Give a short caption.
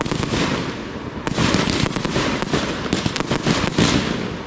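Professional fireworks display.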